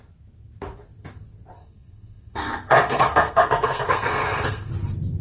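Light plastic lottery ball dropped into a large plastic water-jug lottery machine, clattering and bouncing inside it for about two seconds, with a few faint handling clicks before it.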